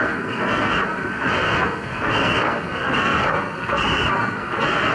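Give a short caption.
Steam freight train passing.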